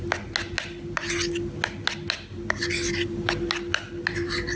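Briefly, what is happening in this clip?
A small metal spoon stirring thick cake batter in a plastic bowl.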